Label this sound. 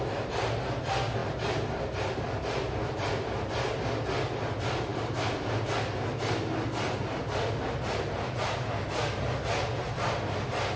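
scrub brush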